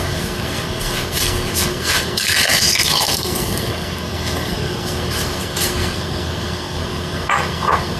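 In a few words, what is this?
pouring water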